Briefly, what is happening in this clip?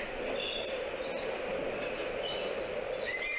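High-pitched chirps, several short ones scattered through.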